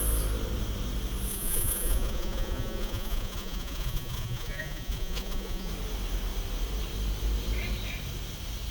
北113東眼產業道路, Sanxia Dist., New Taipei City - birds
traffic sound, birds sound, frog
Sanxia District, New Taipei City, Taiwan